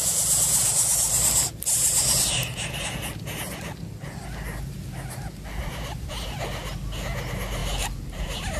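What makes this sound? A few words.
nestling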